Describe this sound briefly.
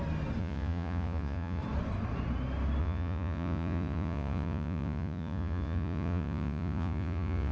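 Cummins ISC straight-six diesel of a 2002 Gillig Advantage transit bus, heard on board as the bus runs and accelerates.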